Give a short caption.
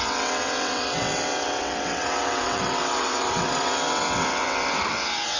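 Small electric horse clipper buzzing faintly and steadily as it clips the short hair on a horse's face, its tone wavering briefly a few times.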